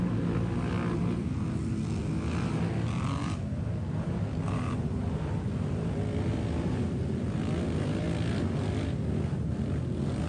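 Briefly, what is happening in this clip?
Many racing ATV (quad) engines running hard together, a continuous engine noise with revs that rise and fall as they accelerate.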